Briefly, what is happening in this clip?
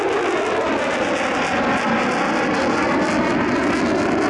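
Jet noise of a Mitsubishi F-2 fighter's single F110 turbofan during a tight, high-g display turn, loud throughout.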